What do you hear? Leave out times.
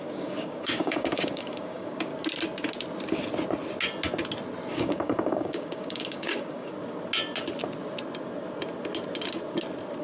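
Torque wrench ratcheting on the AM6 engine's crankcase screws as they are tightened to 12 Nm in a crisscross order: many irregular sharp metallic clicks over a faint steady hum.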